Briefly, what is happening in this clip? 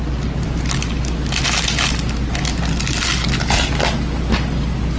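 A soft crinkle toy for babies being shaken and handled: crinkling and rustling in four short bursts.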